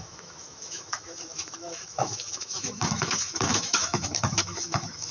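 Basketball bouncing on a concrete court amid players' footsteps and sneaker scuffs: a string of sharp, irregular knocks, sparse at first and coming thick and fast from about one and a half seconds in.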